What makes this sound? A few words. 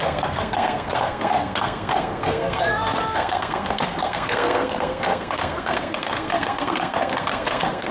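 horse hooves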